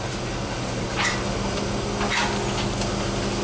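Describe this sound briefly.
A fishing vessel's engine drones steadily underneath.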